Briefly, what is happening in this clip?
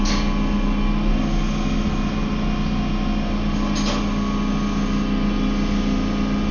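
Stadtbahn light-rail car at a standstill in an underground station: the car's equipment hums steadily, with a few short hisses of air.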